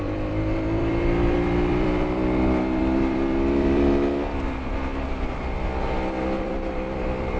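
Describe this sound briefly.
Sinnis Terrain 125's single-cylinder engine under way on a dirt lane, rising steadily in pitch as the bike accelerates.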